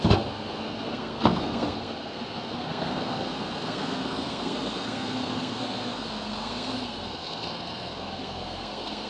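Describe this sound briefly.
Manitou MLT telehandler's diesel engine running and revving up and down as it works a bucket of manure.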